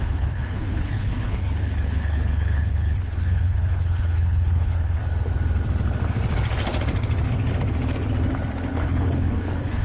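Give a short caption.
Honda Transalp XL600V's V-twin engine running at a fairly steady low speed as the bike is ridden, with three sharp knocks along the way.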